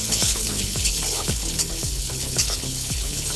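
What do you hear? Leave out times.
Sliced onions frying in hot sunflower oil in a wok, with a steady sizzle, stirred with a metal spatula.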